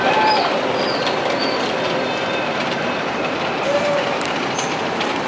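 Steady rushing background noise of an indoor penguin exhibit hall, with faint voices and a few short, high, rising-and-falling chirps over it.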